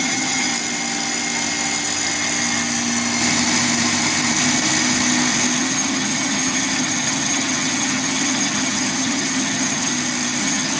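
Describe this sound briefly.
Electric stand mixer running steadily, its wire whisk beating egg whites in a stainless-steel bowl until they hold the whisk's trails, the first stage of an Italian meringue.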